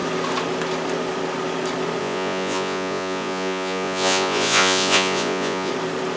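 Soft rustling and scraping about four to five seconds in, as crumbly brown-sugar and butter topping is scraped by hand out of a plastic bowl and sprinkled over the pans, over a steady low hum.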